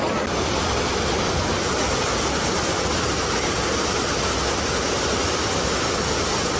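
Trevi Fountain's cascades: a steady, unbroken rush of falling water that cuts off suddenly near the end.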